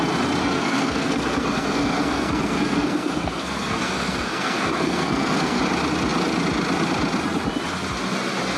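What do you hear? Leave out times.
Fendt 828 tractor and the PTO-driven Heizohack HM 14-800 KT drum wood chipper running steadily and loudly, a constant engine and machine noise with no distinct bangs.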